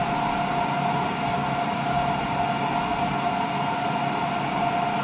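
Steady fan hum from a UV laser engraver idling between jobs, with a constant mid-pitched whine over an even hiss.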